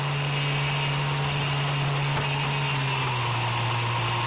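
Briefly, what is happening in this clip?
RC swamp buggy's 3900 kV inrunner brushless motor, geared 3.6:1 to a 9x9 propeller and run on a 4S LiPo, running hard as a loud droning whine.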